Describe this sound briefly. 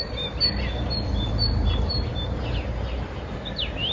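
Small birds chirping in three bouts of quick, repeated high notes, with a few rising whistles between them, over a steady low background rumble.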